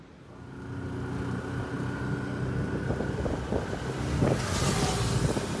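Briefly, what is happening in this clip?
Three-wheeled motorcycle taxi's small engine running while riding along a street, heard from the passenger seat with wind buffeting the microphone.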